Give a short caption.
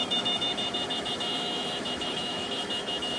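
Combine harvester running steadily while harvesting standing corn: engine and threshing machinery with a continuous mechanical hum.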